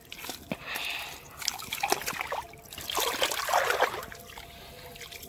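Shallow river water sloshing and trickling in irregular spells as hands rinse the catch at the water's edge.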